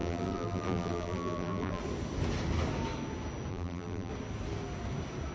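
R46 subway car running into a station, its traction motors whining downward in pitch as the train slows, over steady wheel-on-rail rumble with a couple of wheel clacks about a second apart. Heard from inside the car.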